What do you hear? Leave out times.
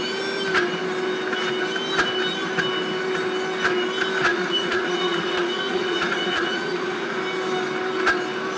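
Vitamix blender motor running steadily at high speed, grinding thick hazelnut spread with the tamper pressed in, a steady whine with many short irregular knocks.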